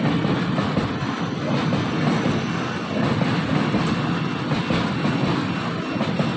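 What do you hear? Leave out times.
Freight train of flatcars loaded with long steel rails rolling past, a steady rumble with wheel clatter.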